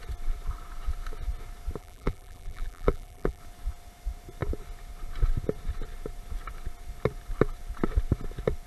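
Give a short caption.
Mountain bike rolling down a rough dirt trail.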